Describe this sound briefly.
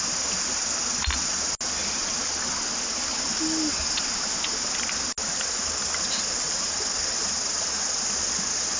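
Steady, high-pitched chorus of insects.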